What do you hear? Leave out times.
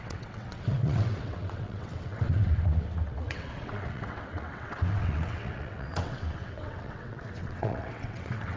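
Table tennis ball clicking sharply off the bats and table, single hits spread through.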